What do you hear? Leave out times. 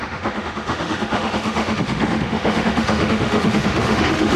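Steam-hauled passenger train approaching and passing close by, the coach wheels clattering over the rail joints.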